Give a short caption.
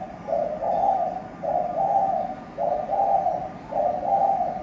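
Spotted dove cooing.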